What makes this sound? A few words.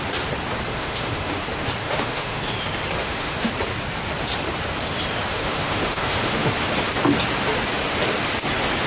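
cordless drill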